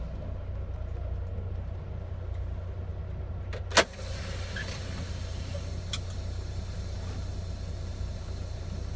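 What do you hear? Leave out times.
Semi truck's diesel engine heard from inside the cab as it pulls along.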